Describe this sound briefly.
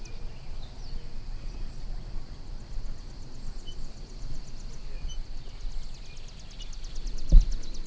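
Outdoor ambience: a steady low wind rumble on the microphone.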